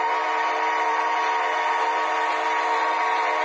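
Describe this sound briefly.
Model train's sound system sounding a horn, held steady and unbroken.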